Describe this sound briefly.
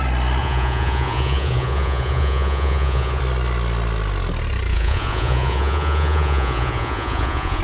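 A 4x4's engine running under load, heard from inside the cabin as the vehicle is pulled up a steep muddy grade on a tow line.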